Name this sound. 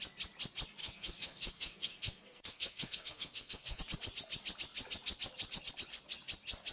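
sunbird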